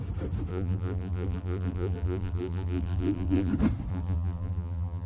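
Silky Gomboy 240 folding hand saw cutting through a dead tree trunk in quick, even strokes that stop about three and a half seconds in.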